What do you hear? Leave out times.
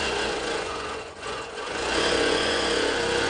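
Bernina longarm quilting machine stitching in stitch regulated mode, its needle running fast as the head is moved across the quilt.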